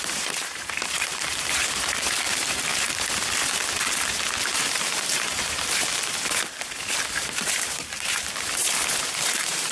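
Heavy rain falling steadily, with scattered sharp taps of drops and footsteps mixed in.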